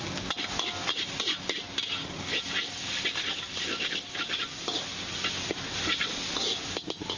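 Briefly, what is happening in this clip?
Char kway teow stir-frying in a large wok: a metal spatula scrapes and clanks rapidly against the wok over hot, sizzling oil.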